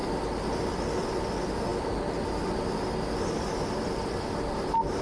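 Steady engine and road noise inside a fire apparatus's cab as it drives at highway speed, with a short beep near the end.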